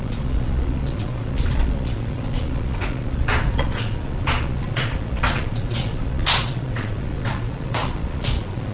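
Irregular clicks from a computer mouse and keyboard keys, more than a dozen, one louder than the rest about two-thirds of the way through, over a steady low hum.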